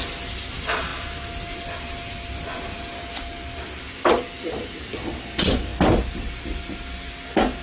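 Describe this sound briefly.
Steel knife blade being hand-sanded wet with abrasive paper.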